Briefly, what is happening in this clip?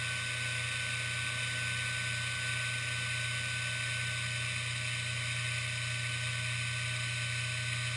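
Hobby CNC router milling a quadcopter arm from sheet stock: the spindle's steady high whine with the hiss of the cutter in the material.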